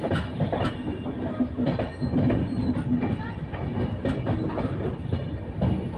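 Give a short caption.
Moving passenger train coach's wheels clattering over the rails, a steady rumble broken by many sharp knocks, heard close up from the coach's open door.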